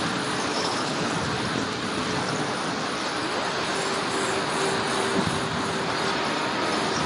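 Steady rushing of air and the whine of an E-flite A-10 RC jet's twin electric ducted fans, picked up by a camera mounted on the plane in flight. A faint steady tone comes in about halfway through.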